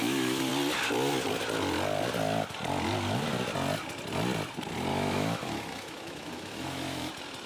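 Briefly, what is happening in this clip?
Enduro dirt bike engines revving hard under load on a steep climb. The pitch surges up and drops again over and over as the throttle is blipped.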